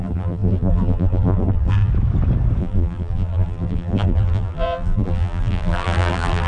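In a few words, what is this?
wind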